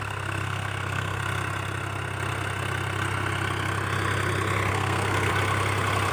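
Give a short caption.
Tractor diesel engine running steadily.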